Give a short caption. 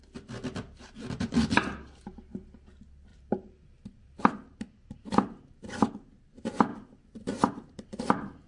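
Large kitchen knife cutting a peeled white onion on a round wooden cutting board, each cut ending in a knock of the blade on the wood.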